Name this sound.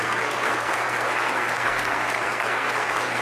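applause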